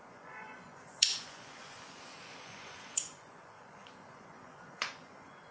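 A pipe lighter clicking three times, sharp clicks about two seconds apart, with a faint hiss between the first two.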